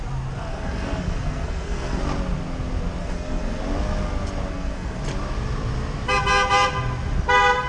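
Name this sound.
car horn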